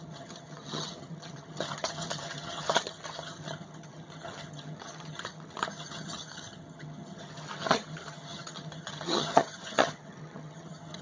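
Gift wrapping paper being torn and crumpled as a present is unwrapped: continuous rustling and crinkling with sharp rips now and then.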